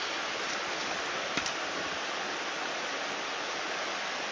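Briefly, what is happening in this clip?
Shallow, rocky mountain stream running over a riffle: a steady rushing of water.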